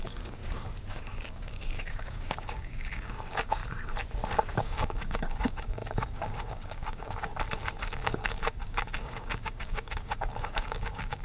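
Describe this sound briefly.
Close-miked chewing of a mouthful of perilla-leaf wrap filled with stir-fried pork intestines: steady soft wet chewing and small mouth clicks.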